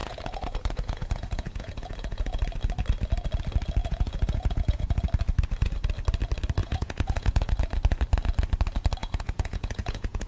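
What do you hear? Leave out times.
Layered ASMR finger tapping right up against the microphone.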